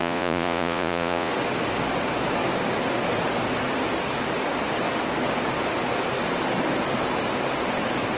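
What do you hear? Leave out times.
Water plunging and churning in a filtration unit's weir chamber in a water-treatment filter gallery, a steady, unbroken rush.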